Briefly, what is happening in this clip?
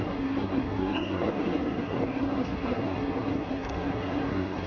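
Flatcars of a slow-moving circus train rolling past. The wheels give a steady rumble on the rails.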